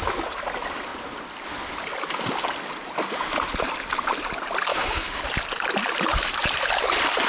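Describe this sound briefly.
Shallow river water running over rocks, a steady babble with small trickles and splashes.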